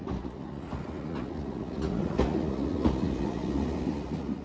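Class 139 railcar arriving and passing close by, with a steady low rumble and several sharp wheel clicks on the rails.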